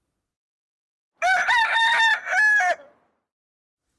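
A rooster crowing once, a single cock-a-doodle-doo starting about one and a half seconds in and lasting about a second and a half. It serves as a daybreak cue, marking the move from night to morning.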